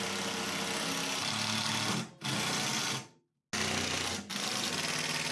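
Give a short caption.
Makita 18 V cordless impact driver hammering screws home.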